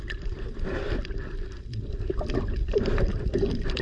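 Water noise heard underwater, muffled and low, from a swimmer moving through the water: a steady low rumble with scattered short clicks and gurgles.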